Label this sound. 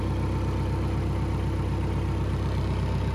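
tractor engine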